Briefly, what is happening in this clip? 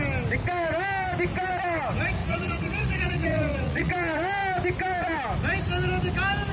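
An amplified voice carries on without a break through the loudspeaker horns. Under it runs the steady low hum of many scooter and motorcycle engines.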